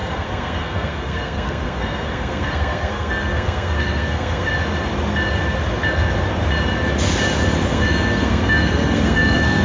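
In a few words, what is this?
train horn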